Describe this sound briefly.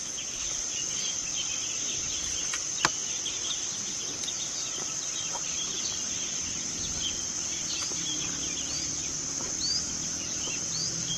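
Insects chirring in a steady, high, unbroken drone.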